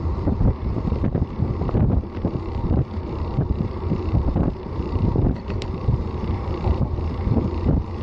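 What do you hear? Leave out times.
Wind rumbling over the microphone of a bike-mounted Garmin VIRB action camera while riding a road bike at speed, mixed with tyre and road noise and frequent small knocks and rattles.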